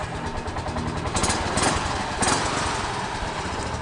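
Auto rickshaw's small engine running with a rapid, even putt-putt as the rickshaw pulls away. A few sharp clicks or knocks come in the middle.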